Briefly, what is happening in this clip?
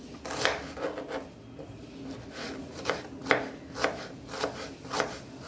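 Kitchen knife slicing a red onion on a plastic cutting board.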